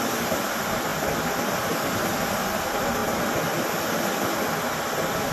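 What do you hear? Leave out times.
Steady hiss of a gravity-feed paint spray gun's compressed air as it sprays paint onto a car door panel.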